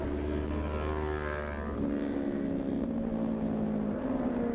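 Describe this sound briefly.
Loud motorcycle engine under way, its pitch rising and falling with throttle and gear changes, over a low rumble of road and wind noise.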